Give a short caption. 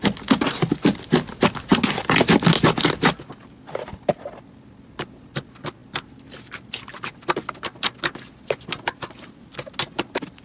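Slime being pressed and kneaded by hand, giving runs of small sticky pops and crackling clicks.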